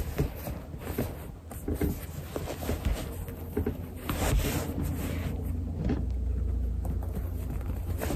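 Cloth rustling and soft knocks from handling a reborn doll while its pants are pulled up over its legs, with the loudest brushing bump about halfway through. A low steady hum runs underneath.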